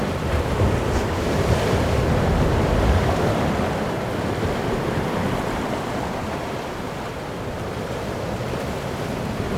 Île Renote, Trégastel, France - Waves crushing on a rock [Ile Renote ]
Marée montante. les vagues viennent s'écraser contre le flanc d'un rocher.
Rising tide. the waves crash against the side of a rock.
April 2019.